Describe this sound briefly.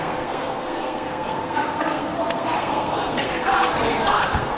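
Many people shouting and talking over one another, with no single voice clear.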